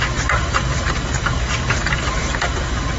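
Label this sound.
wrench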